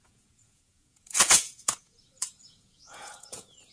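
An AR-style rifle being handled and readied to fire: one loud mechanical clack about a second in, then two lighter clicks, with faint handling rustle near the end.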